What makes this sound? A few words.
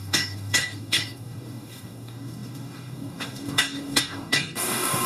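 hammer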